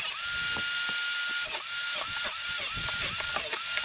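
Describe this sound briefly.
A small electric motor whirring in repeated short and long spurts: its high whine rises at each start, holds and falls at each stop, with clicks and rattles between the runs.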